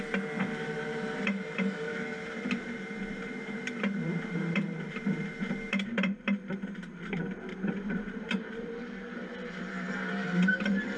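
Stock car race car's engine idling steadily, heard from inside the cockpit, with scattered clicks and knocks throughout.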